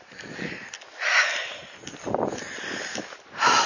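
A walker's breathing close to the microphone while on the move: hazy puffs of breath, the strongest about a second in and again near the end.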